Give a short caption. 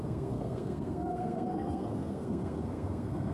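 Škoda 26T low-floor tram running by over a steady rumble.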